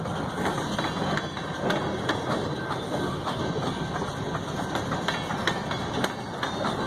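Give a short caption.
Freight cars (covered hoppers and boxcars) rolling past at close range. Their steel wheels make a steady rumble on the rail with continuous dense clatter and clicking.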